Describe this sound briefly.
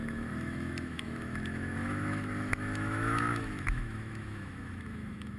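ATV (quad bike) engine running under way, heard from on board, its pitch rising and falling with the throttle.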